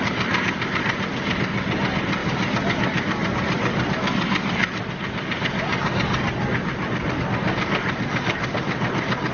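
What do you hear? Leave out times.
A passenger train running at speed, heard from an open coach doorway: steady wheel-and-rail noise with the clickety-clack of wheels over rail joints, under the steady drone of the hauling ALCO-design WDM3D diesel locomotive.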